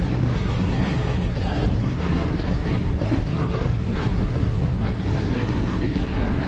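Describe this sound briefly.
Freight train rolling steadily across a steel truss bridge: a continuous low rumble with no breaks.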